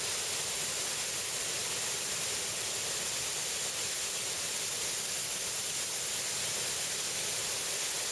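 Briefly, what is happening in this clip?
Waterfall cascading over rock ledges: loud, steady rushing of falling water.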